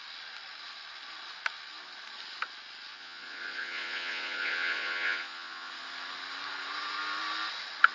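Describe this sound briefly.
Yamaha DT230 Lanza two-stroke trail bike ridden on a wet dirt track.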